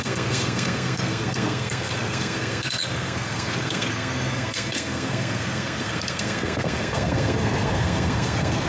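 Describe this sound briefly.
A workshop machine running with a steady low hum while metal parts clink sharply now and then.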